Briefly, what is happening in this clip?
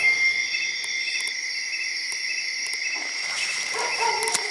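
Night insect chorus of crickets: a steady, high-pitched chirring.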